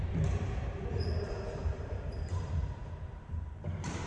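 Badminton rally: sharp racket hits on a shuttlecock, the loudest about four seconds in, echoing in a large hall. A brief high squeak comes a little after a second in, over a steady low hum.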